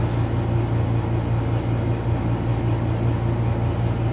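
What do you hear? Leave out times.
Steady low machine hum in a small room.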